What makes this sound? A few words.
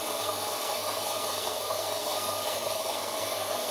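bench polisher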